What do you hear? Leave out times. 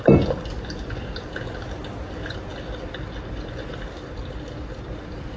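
Hot water poured in a thin stream from a gooseneck kettle onto coffee grounds in a paper-lined ceramic pour-over dripper, with coffee dripping into a glass server over ice.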